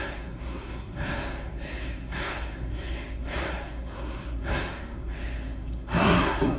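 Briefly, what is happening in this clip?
A man breathing hard and blowing out forceful exhales while doing burpees over a barbell, with thuds of his body dropping to and landing on the rubber floor mat.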